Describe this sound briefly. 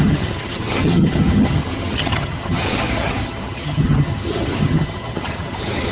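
Hushed hall with people moving: scattered rustling and a few soft low thumps, over a steady low electrical hum.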